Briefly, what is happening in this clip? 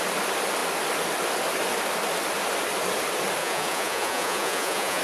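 Shallow river water rushing and gurgling over and around mossy stones, a steady even rush of flowing water with a small cascade spilling over a boulder.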